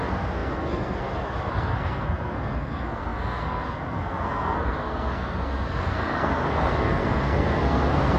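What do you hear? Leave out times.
Steady road traffic noise from cars passing on a highway, with wind on the microphone.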